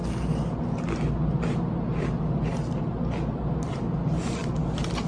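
Chewing a freeze-dried ice cream sandwich: soft, dry crunches about every half second, over a steady low hum.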